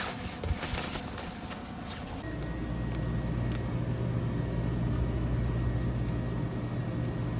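Rustling and a soft knock, then, from about two seconds in, the steady low hum of a shop's refrigerated drinks cooler, with a faint high whine over it.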